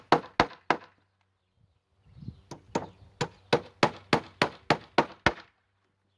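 Hammer driving nails into wood: a quick run of about six blows, three to four a second, a short pause, then a longer run of about a dozen blows ending on a hard final strike.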